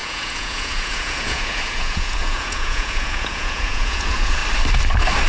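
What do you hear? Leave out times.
Whitewater rapids rushing close around a kayak, with paddle splashes.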